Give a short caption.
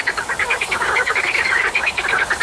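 A chorus of frogs croaking: many overlapping calls, each a quick train of rapid pulses, following one another with only short pauses.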